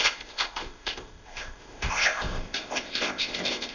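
Close rustling and scratchy clicks of a blanket being handled and scrabbled over, with a louder rustle about two seconds in.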